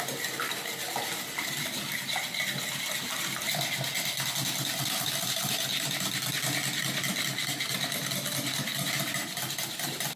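Wire whisk beating egg yolks and sugar in a ceramic bowl: a fast, steady clatter of wire ticking and scraping against the bowl. It cuts off suddenly about ten seconds in.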